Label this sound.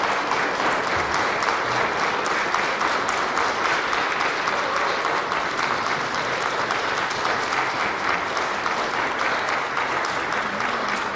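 applause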